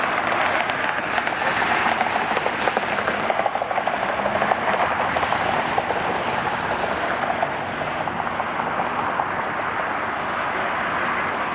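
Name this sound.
jet engine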